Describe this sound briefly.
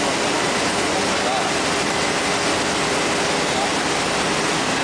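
CNC woodworking machining centre running during vertical boring: a steady, loud rush of dust extraction and drilling-head motors, with a faint steady hum underneath.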